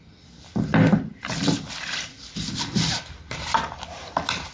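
Handling noise of a smartphone and its cardboard box on a table: a run of short rubbing and scraping sounds with two sharp clicks near the end.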